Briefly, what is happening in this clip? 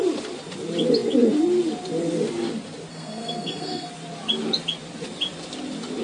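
Domestic fancy pigeons cooing.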